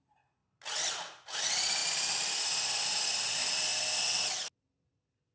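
Electric stick blender with a whisk attachment beating egg whites in a bowl: a short burst about half a second in, then running steadily for about three seconds before cutting off suddenly.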